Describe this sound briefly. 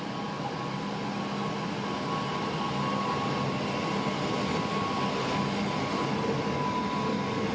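DB Class 112 electric locomotive and its double-deck coaches running past: a steady electric hum with several held tones over wheel-on-rail rumble.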